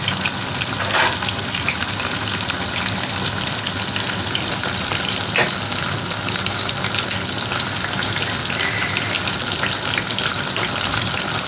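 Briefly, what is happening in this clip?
Chicken pieces frying in hot oil with dried red chillies and curry leaves: a steady sizzle with an occasional sharp pop or crackle.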